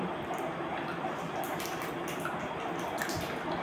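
A person chewing a piece of chocolate: a few faint, wet mouth clicks over a steady background hiss.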